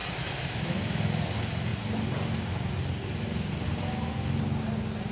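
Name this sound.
aerosol spray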